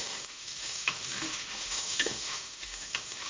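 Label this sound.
sautéing food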